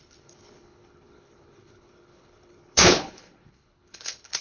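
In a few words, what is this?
rifle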